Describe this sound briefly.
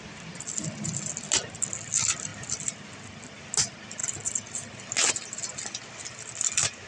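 A cardboard product box in a plastic wrapper being handled and picked open by hand: irregular sharp clicks and short crinkling rustles of plastic and card.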